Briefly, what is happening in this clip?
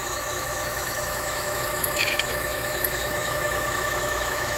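A cutting tool turning in a valve guide bore of a cast-iron Mopar 360 cylinder head on a machine spindle.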